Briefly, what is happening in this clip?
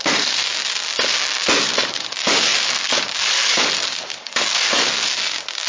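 A 25-shot, 32 mm firework cake firing shot after shot in quick succession, the launch reports and mid-air bursts overlapping, with a continuous hiss between them.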